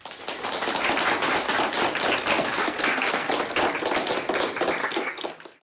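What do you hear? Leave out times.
A class of students applauding.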